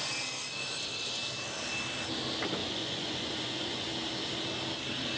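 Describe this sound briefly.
Table saw running and crosscutting a thick oak panel square on its sliding table: a steady saw noise with the hiss of the blade cutting through the wood.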